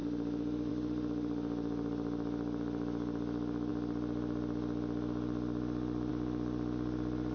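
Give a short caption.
Subaru Crosstrek's FB20 2.0-litre flat-four with an AVO turbo kit, idling steadily just after a cold start, heard from behind at its exhaust tips.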